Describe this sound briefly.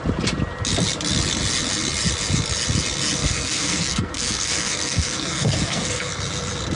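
Small fishing boat's outboard engine running steadily under way at sea, with rushing wind and water noise and irregular low buffeting on the microphone.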